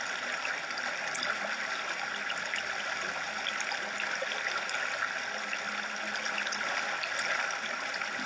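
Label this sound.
running water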